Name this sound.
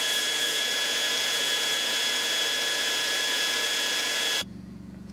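bandsaw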